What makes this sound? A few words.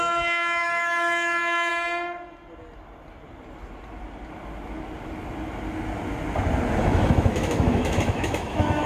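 train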